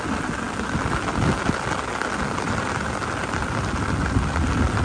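Heavy rain falling steadily on wet ground and puddles, an even hiss without a break.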